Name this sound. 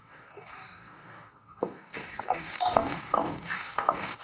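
stone mortar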